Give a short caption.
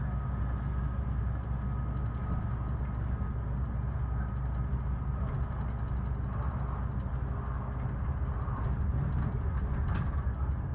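Scania K320IB bus's diesel engine running under load as heard from inside the cabin, with a steady low drone over road noise and its note changing a few times.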